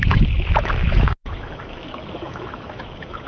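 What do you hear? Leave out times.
Canoe being paddled: water sloshing and splashing from paddle strokes, with knocks on the hull.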